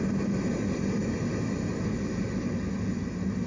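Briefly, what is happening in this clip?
Boeing 777 freighter's twin GE90 turbofan engines at taxi power.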